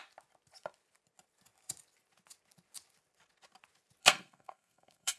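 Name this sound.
knife chopping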